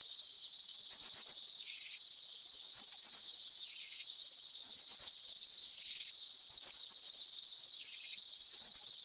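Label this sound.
insects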